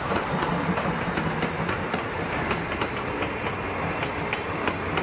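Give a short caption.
Class C58 steam locomotive starting away.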